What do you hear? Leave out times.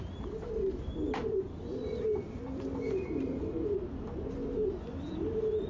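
Pigeons cooing: a continuous run of repeated rising-and-falling coos, overlapping one another.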